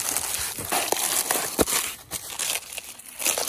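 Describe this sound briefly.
Plastic backing strip being peeled off the self-adhesive seam of foam pipe insulation.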